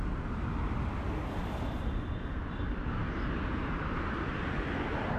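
Steady street traffic noise of passing motor vehicles.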